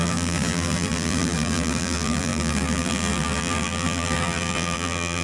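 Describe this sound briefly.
Kubota diesel engine of a Hustler 3400 ride-on mower running steadily.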